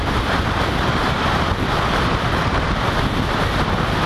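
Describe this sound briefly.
Steady rush of wind and tyre noise from a car driving at road speed, picked up by a camera mounted on the outside of the car, so the wind hits the microphone directly.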